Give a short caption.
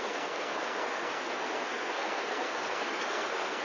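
Fast river rapids rushing over and around boulders: a steady, loud rush of whitewater.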